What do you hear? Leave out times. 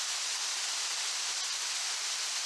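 River rapids in high, fast water: a steady, unbroken rush of white water churning over rocks and past a concrete channel wall.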